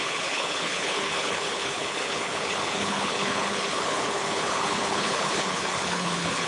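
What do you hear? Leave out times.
Dump truck tipping a load of gravel: the gravel pours and slides out of the raised bed with a steady rushing hiss, over the truck's diesel engine running the hoist.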